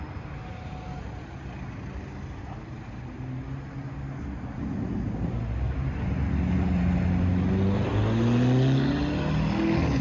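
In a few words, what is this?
car engine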